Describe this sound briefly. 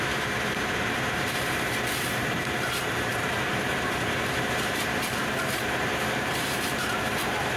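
A fire engine's diesel engine running steadily while it pumps water to the hoselines, a constant droning hum. Scattered sharp crackles and pops sound over it.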